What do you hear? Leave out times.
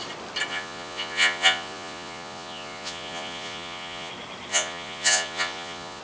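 Hand-turned steel tap cutting threads in a cast-iron exhaust manifold stud hole.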